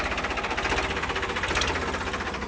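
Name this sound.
tractor engine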